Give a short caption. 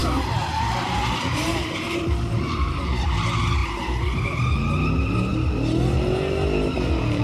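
Drift cars' engines revving up and down over and over, with tyres squealing as the cars slide sideways.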